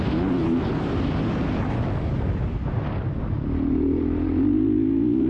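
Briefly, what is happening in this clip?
Honda CRF450R single-cylinder four-stroke motocross engine under hard riding, revving up and falling back with the throttle and gear changes, heard from on board the bike.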